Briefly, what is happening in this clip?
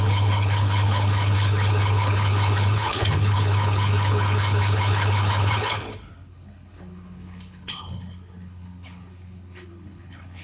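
Myford 7-inch lathe running under power.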